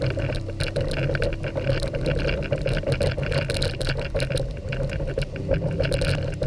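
Dog sled gliding over snow behind two Siberian huskies: a steady hiss and scrape from the runners, with many small clicks and rattles from the sled.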